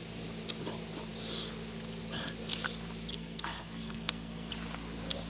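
Close-up eating of cooked crab: a few sharp cracks of crab shell, the loudest about two and a half seconds in, between short sucking and chewing sounds.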